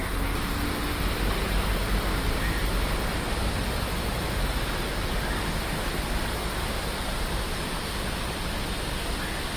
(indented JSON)
{
  "title": "百吉國小, 桃園市大溪區 - Bird and stream",
  "date": "2017-08-09 17:21:00",
  "description": "the stream, Bird call, Traffic sound",
  "latitude": "24.82",
  "longitude": "121.31",
  "altitude": "276",
  "timezone": "Asia/Taipei"
}